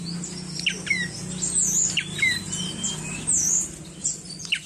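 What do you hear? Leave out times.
Prenjak coki, a rufous-capped tailorbird, calling.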